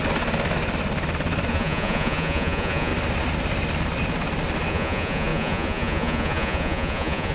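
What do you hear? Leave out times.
HH-60 Pave Hawk helicopter running close by: steady, loud rotor and turbine noise.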